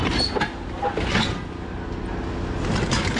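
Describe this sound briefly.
Scrap being rummaged and pulled from a pickup bed: scattered metal knocks, clanks and rattles of wire and parts as a refrigeration compressor is lifted out, over a steady engine-like hum.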